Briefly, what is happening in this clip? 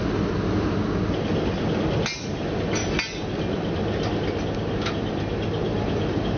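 VL10 electric locomotive standing with its machinery running in a loud, steady hum.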